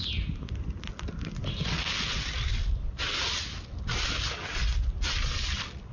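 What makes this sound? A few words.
tablecloth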